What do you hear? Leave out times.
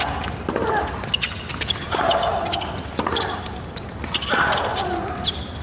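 Tennis ball struck by racquets and bouncing on a hard court during a rally, a string of sharp pops.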